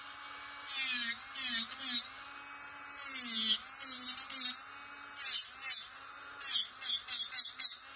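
Sunnail electric nail drill, turned up high, whining steadily. Its pitch dips briefly each time the bit is pressed onto the nail. The bit files gel polish off in scratchy grinding bursts, which come thicker and louder in the last couple of seconds.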